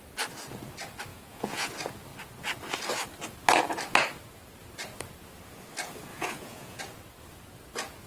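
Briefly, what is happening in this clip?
Light scattered clicks and taps of a CD, a small glue bottle and a brush being handled on a tabletop.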